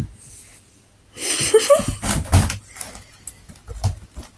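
Crinkly nylon cat tunnel rustling as a kitten scrambles in it, with a sharp knock about two and a half seconds in and a longer rustle starting near the end.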